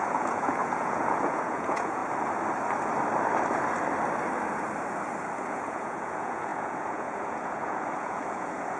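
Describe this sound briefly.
City road traffic.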